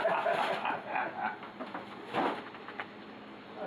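Laughter trailing off, then a single sharp knock a little past halfway, followed by faint steady kitchen background sound.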